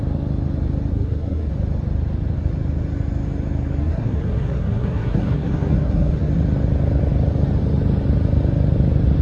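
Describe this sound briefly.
Jet engine noise of the Boeing 367-80 "Dash 80" four-jet airliner in flight.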